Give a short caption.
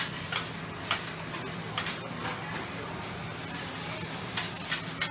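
Food sizzling on a flat-top steel griddle while a cook works two metal spatulas through a stir-fry. Irregular sharp clicks and scrapes of metal on the hot steel, a few ringing briefly, sound over the steady sizzle.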